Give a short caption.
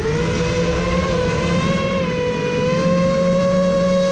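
Motors and propellers of a custom-built FPV quadcopter whining in flight, heard from the onboard camera.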